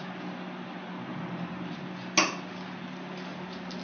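A single sharp clink of a hard object against glass or metal, a little past halfway, over a faint steady low hum.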